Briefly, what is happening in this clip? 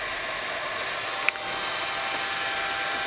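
Steady fan-like whir with a faint constant hum.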